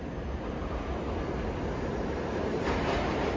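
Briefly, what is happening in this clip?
R68 subway train approaching and pulling into the station, its rumble growing steadily louder as it nears, with a few sharp clacks from the wheels on the track.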